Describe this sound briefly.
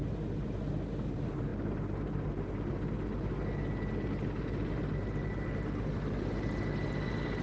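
Military transport helicopter's rotors and turbine engines running steadily through lift-off, climb and a pass overhead.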